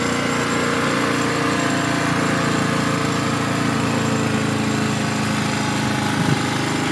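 1985 Honda Elite 150 Deluxe scooter's single-cylinder four-stroke engine idling steadily.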